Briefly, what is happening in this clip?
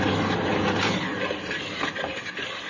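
Sugar, ghee and milk heating in a pot and stirred with a wooden spoon: a steady sizzle as the sugar melts into a syrup.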